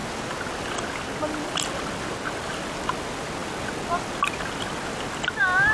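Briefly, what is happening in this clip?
Kayak paddle strokes splashing in shallow sea water, with water lapping against the kayak's plastic hull and a few sharp knocks.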